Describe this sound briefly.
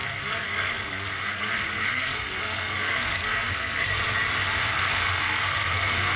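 Snowmobile engine running at speed, with a steady rush of wind over the helmet-mounted microphone.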